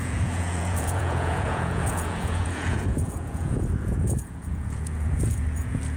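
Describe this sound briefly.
A vehicle engine running steadily with a low hum, over rushing noise, with a few light clicks and crunches.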